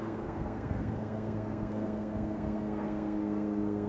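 A motorboat engine running steadily: a low, even hum at a constant pitch that grows clearer partway through.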